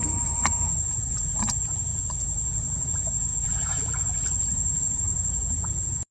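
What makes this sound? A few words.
water splashing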